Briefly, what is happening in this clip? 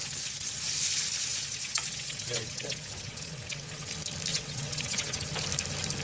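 Eggs frying in hot oil in a small frying pan on a gas hob.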